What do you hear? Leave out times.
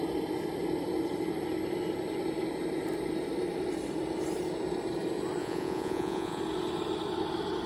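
Radio-controlled scale Kobelco SK200 hydraulic excavator running, a steady mechanical hum that holds one pitch throughout while the machine works its boom and bucket.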